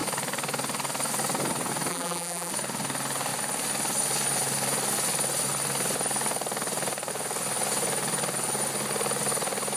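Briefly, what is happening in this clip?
Police helicopter lifting off from the grass and climbing away: continuous loud turbine and rotor noise with a steady high whine over it.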